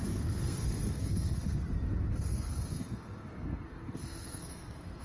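NJ Transit electric commuter train fading away down the line after passing, the rumble of its wheels on the rails dying down.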